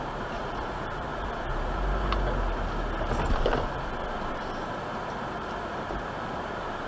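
Steady car noise heard from inside a car, mostly low engine and road rumble, which swells for a couple of seconds. A single short knock sounds about three and a half seconds in.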